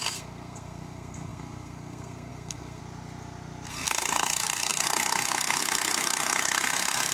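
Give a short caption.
Corded electric drill boring pilot holes into a pressure-treated wooden stair frame for lag bolts.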